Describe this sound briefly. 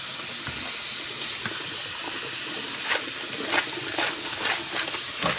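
Kitchen tap running onto crayfish in a plastic colander in a stainless-steel sink, a steady splashing hiss with a few sharp knocks.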